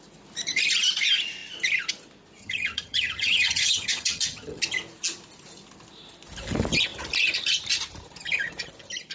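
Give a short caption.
Budgerigars chattering and squawking in short repeated bursts.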